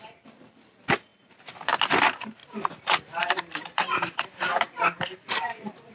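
Full-face motorcycle helmet being pulled on and fastened close to the microphone: a quick, irregular run of clicks, knocks and rubbing noises from the helmet shell and chin strap.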